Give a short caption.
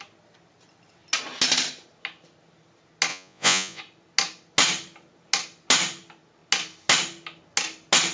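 Hammer blows on a driver bit set in a pole-shoe screw of a tractor starter motor's field-coil housing held in a vise, metal ringing on metal. First comes a slow run of separate blows.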